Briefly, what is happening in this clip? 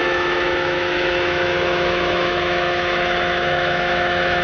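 Electric RC scale model helicopter (Bo 105, driven by a Hacker 12S electric motor) flying and hovering low: a steady high whine from the motor and gearing over the whir of the main and tail rotors.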